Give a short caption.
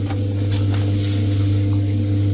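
Steady low hum from the aquarium equipment in the cabinet (canister filter and CO2 setup).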